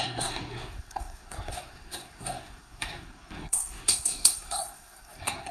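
Spoon scraping and clicking against the inside of an open tin can of sweetened condensed milk: a run of irregular small clicks, louder for a moment about three and a half seconds in.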